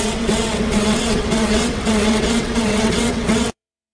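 Automatic metal-plate marking machine running: a loud hiss that breaks off briefly many times, with a wavering hum underneath. The sound cuts off suddenly near the end.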